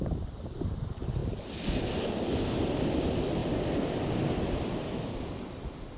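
Small surf waves breaking on a sandy beach: a wave crashes and washes up the shore about one and a half seconds in, then fades near the end, with wind buffeting the microphone throughout.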